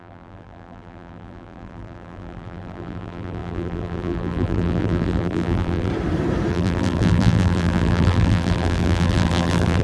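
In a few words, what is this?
freight train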